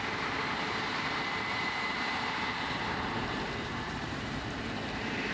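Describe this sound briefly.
Case IH 9230 Axial-Flow combine harvester running steadily under load while harvesting, a continuous engine and machinery drone with a thin, steady high whine over it.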